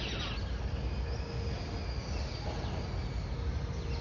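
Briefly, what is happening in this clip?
Outdoor ambience: many birds chirping and calling in the trees over a steady low rumble.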